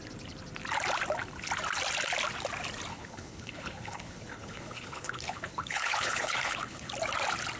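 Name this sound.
water splashing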